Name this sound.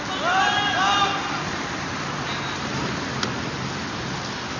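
shouting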